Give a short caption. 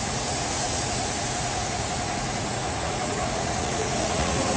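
Gravity-feed paint spray gun hissing steadily as compressed air atomises white paint onto a car body panel.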